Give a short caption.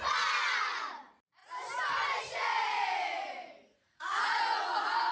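Groups of schoolchildren shouting a farewell together in unison, three separate loud shouts in a row, each falling in pitch.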